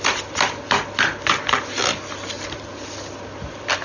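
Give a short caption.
Chunky plastic lacing beads clicking against each other as they are handled and threaded onto a cord.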